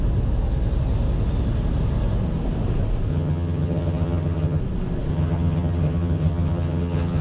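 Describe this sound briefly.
Caterpillar C13 ACERT diesel of a Kenworth T800 dump truck running under load, heard from inside the cab while driving. The engine pitch rises and falls several times as it works up through the gears.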